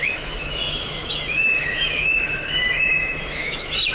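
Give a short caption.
Several birds chirping and trilling, with many short calls overlapping one another.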